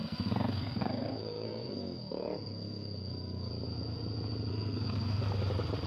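Honda CRF250L's single-cylinder four-stroke engine running as the dirt bike rides through a shallow stream, revving up and easing off about one and a half seconds in, then pulling steadily and growing a little louder as it comes close along a dirt trail.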